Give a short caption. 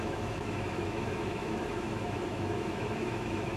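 Hotpoint tumble dryer running with its top panel removed, a steady hum and rumble from the motor and the turning drum, just started up after a repair.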